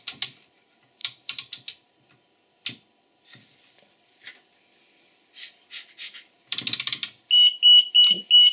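Sharp clicks from the intruder alarm's key switch and control knob being worked, in several bursts. Then, about seven seconds in, the alarm's built-in sounder starts beeping a high tone, about four beeps a second.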